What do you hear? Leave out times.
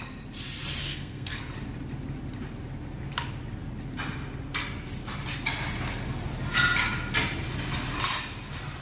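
Metal mould trays clanking and clinking as they are set down and handled on a steel workbench, over a steady low machine hum.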